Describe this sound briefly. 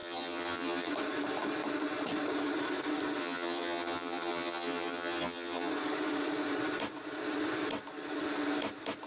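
Hammer blows ringing on a handled top tool held on red-hot wrought iron on the anvil, in quick runs of about four to eight strikes with short pauses between, over a steady hum.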